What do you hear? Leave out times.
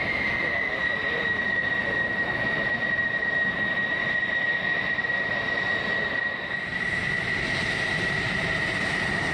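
F-16 fighter jet engine at taxi power: a steady high-pitched whine over a broad rushing jet noise.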